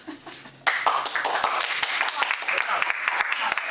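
Audience applauding, starting suddenly about a second in and keeping up a dense, steady clapping.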